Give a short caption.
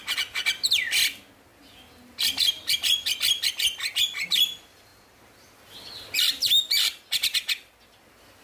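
Male Javan myna singing in bursts of rapid chattering chirps and clicks.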